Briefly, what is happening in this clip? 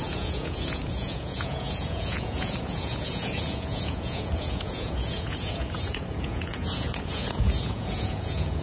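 Two kittens chewing dry kibble close to the microphone.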